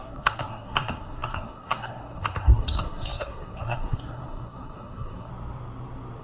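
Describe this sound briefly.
Computer keyboard typing.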